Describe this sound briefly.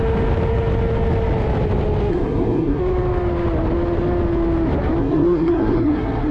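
Motorcycle engine working hard around a race track, its pitch falling as it slows for corners and climbing again under acceleration, with several quick breaks in the note as it shifts gear, over steady wind and road noise.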